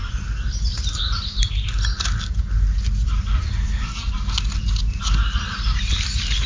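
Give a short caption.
Woodland birds chirping and singing, with scattered knocks and scrapes as charred logs are picked up and set down in a fire pit by hand.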